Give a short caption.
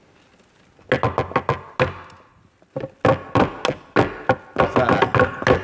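Hands rapping a flamenco soleá rhythm on a small wooden table: sharp knocks in quick, accented clusters.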